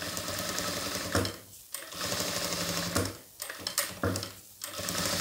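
Jack F4 industrial lockstitch sewing machine stitching cotton in short runs, starting and stopping about five times, with runs of up to about a second. This is feed-and-stop control practice: the operator eases the pedal to bring the needle down on each marked line rather than letting the machine run fast.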